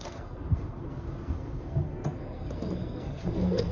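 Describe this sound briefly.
Food-prep handling at a stainless steel kitchen sink: paper towel and plastic bag rustling and crinkling as sweet potatoes are handled and wrapped, with light taps and clicks.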